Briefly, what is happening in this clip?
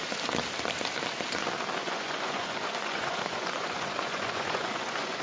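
Rain falling steadily.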